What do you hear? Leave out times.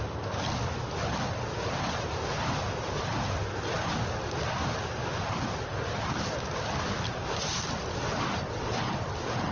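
Burning snake fire poi wicks swung through the air, making repeated whooshes over a steady rushing noise.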